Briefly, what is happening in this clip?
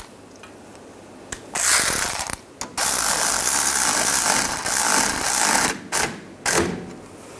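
Cordless electric ratchet running in a few short bursts.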